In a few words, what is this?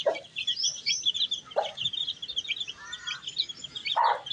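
chicken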